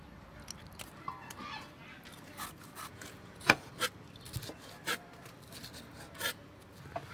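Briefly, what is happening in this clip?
Cleaver knocking on a wooden chopping board while cutting red bell pepper, in irregular sharp strikes, with a few short clucking calls in the background.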